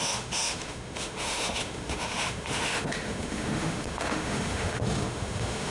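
Seam thread on a car seat cover being cut with a razor knife and pulled apart by hand, with the fabric rustling. It comes as a series of short snips and clicks, the sharpest about a second in and near the five-second mark.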